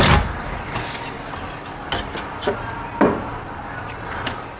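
A clunk right at the start, then a few faint, scattered knocks and taps, the sharpest about three seconds in: a long spirit level and shims being handled and set down on a wooden window sill.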